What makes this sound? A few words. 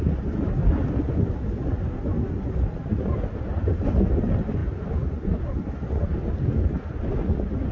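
wind noise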